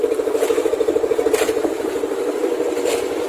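Small boat engine running steadily with a fast, even chugging pulse. Two brief hisses come about a second and a half apart.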